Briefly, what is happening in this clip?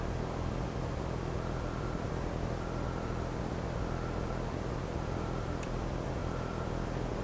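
Steady room noise.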